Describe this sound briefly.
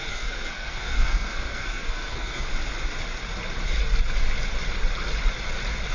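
Whitewater of a river rapid pouring over a rock close to the camera: a steady rushing noise with a heavy low rumble.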